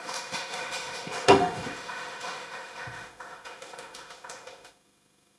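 A small audience clapping before a piano performance, thinning out and stopping about five seconds in. A brief loud pitched sound, the loudest moment, stands out about one and a half seconds in.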